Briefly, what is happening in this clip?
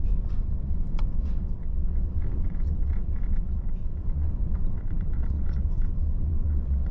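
Steady low rumble of the ferry Ishikari under way, its engines and hull droning evenly, with faint light clicks of chopsticks and tableware.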